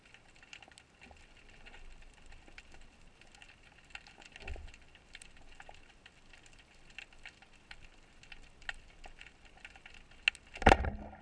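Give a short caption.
Underwater ambience heard by a diver's camera: steady hiss with many scattered sharp clicks and occasional low thumps.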